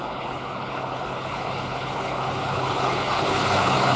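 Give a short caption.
A Freightliner Class 66 diesel-electric locomotive, with its two-stroke V12 engine, approaching and passing at speed at the head of a container freight train. The steady engine drone and rail rumble grow louder as it nears.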